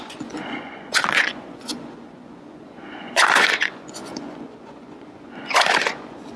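A small plastic zip bag handled as loose Perler beads are dropped back into it, in three short bursts about two seconds apart.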